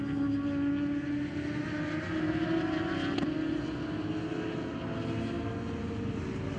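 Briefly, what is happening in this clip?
Sport motorcycle engines running at high revs on a race track, their pitch rising and falling as the bikes accelerate, brake and change gear through the corners.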